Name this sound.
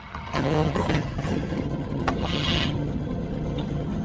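car engine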